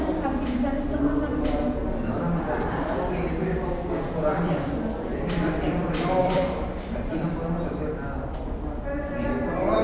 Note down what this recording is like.
In the civil registry offices. I made this recording on august 29th, 2022, at 2:25 p.m. I used a Tascam DR-05X with its built-in microphones. Original Recording: Type: Stereo, Esta grabación la hice el 29 de agosto 2022 a las 14:25 horas. Usé un Tascam DR-05X con sus micrófonos incorporados.